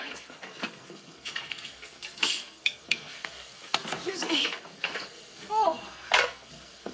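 Kitchen clatter of plates, pots and cutlery knocking at irregular moments over the sizzle of frying on the stove. A few brief falling vocal sounds come through, the loudest about five and a half seconds in.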